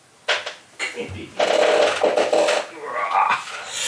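A man's low, indistinct voice coaxing a cat, with a short sharp handling sound early on and a rustle of cloth and fur near the end as the cat is lifted.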